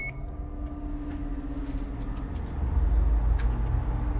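A low, steady rumble with a held hum over it. The rumble grows louder about halfway through, and a brief high beep sounds at the very start.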